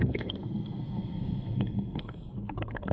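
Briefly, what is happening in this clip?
A scuba diver breathing through a regulator underwater.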